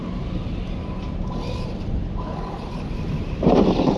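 Steady low rumble of road traffic, then a brief cluster of sharp knocks and clatter about three and a half seconds in, as the RC car runs into its jump ramp. A short rising-and-falling tone follows near the end.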